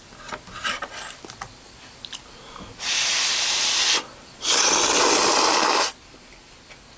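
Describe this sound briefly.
A person slurping instant udon noodles: two long slurps.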